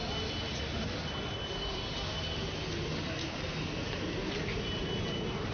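Busy market-street noise: a steady rumble of traffic and bustle with indistinct voices of passers-by. A thin, high-pitched squeal sounds for a few seconds early on and again near the end.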